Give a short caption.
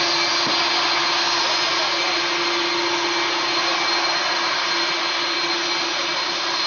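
Jet engines of a departing Boeing airliner running at high power: a loud, steady rush of noise with a high, steady whine over it.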